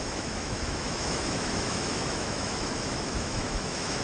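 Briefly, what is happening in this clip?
Whitewater rapids rushing and churning around an inflatable raft, a steady dense roar of water.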